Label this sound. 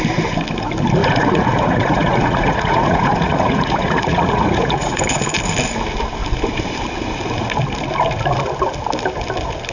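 scuba bubbles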